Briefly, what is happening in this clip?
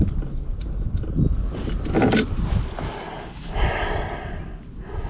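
A person breathing hard.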